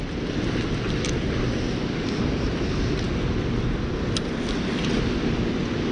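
Steady rushing of turbulent whitewater released through a dam's spillway gates, with a few faint clicks.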